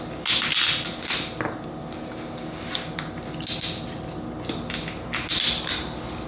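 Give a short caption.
Boiled crawfish shells being cracked and peeled by hand.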